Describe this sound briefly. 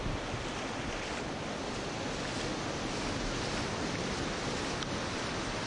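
Ocean surf washing over the shallows in a steady wash.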